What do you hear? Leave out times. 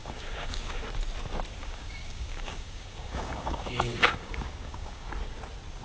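A rock climber breathing hard while straining on a sandstone route, with scattered light taps and scrapes of hands, shoes and gear on the rock.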